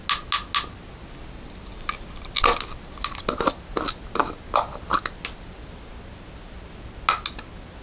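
Long nails clicking against a plastic gel jar, then the jar's screw lid being twisted open: a sharp crack about two and a half seconds in and a run of crackly plastic clicks. Two more clicks come near the end.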